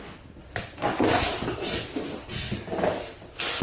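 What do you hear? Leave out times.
Cardboard box and its packing being opened and handled by hand.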